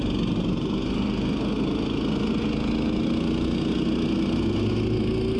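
КС Мото motorized towing dog (a tracked snow tug with a small petrol engine) running steadily under way, its engine note rising slowly as it gathers speed.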